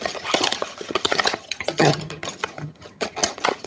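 Resealable tool-kit pouch crinkling and rustling in the hands as small tools are worked out of it, with light clicks as a plastic applicator pen and tweezers are set down on a wooden table. It is a tight squeeze to get everything out.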